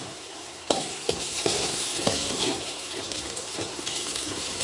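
Sliced shallots and garlic sizzling in hot oil in an aluminium wok, sautéed and stirred with a spatula that scrapes against the pan. The sizzling gets louder about a second in.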